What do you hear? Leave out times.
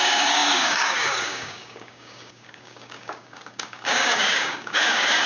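Cordless drill with a 3/32-inch bit pre-drilling a pilot hole through a baby-gate mounting bracket.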